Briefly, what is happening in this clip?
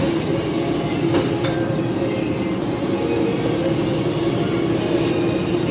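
Steady drone of a ship's engines and machinery heard inside the vessel, with a couple of faint knocks.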